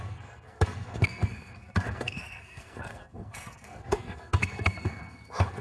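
A basketball is dribbled hard on a hardwood gym floor, making sharp, uneven bounces about two a second. Short high sneaker squeaks come in between.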